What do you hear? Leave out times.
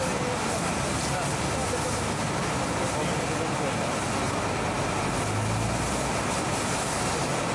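Steady on-scene noise at a house fire: a motor running and a fire hose spraying water, with faint voices in the background.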